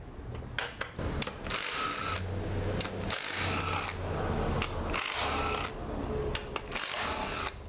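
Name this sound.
power tool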